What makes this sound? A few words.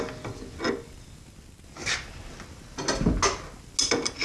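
lathe gears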